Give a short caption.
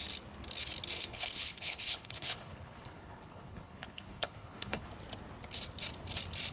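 Socket ratchet clicking as it undoes the M6 bolts of the throttle cable bracket on the throttle body.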